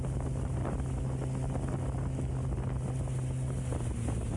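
Mercury outboard jet motor running steadily at cruising speed, its engine note holding one pitch, with rushing water and wind on the microphone.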